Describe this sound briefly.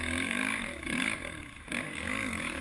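Motocross dirt bike engine heard from onboard the bike as it is ridden around a dirt track, the revs rising and falling as the throttle is opened and shut.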